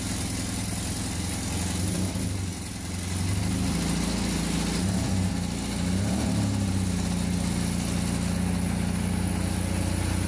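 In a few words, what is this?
motorcycle engine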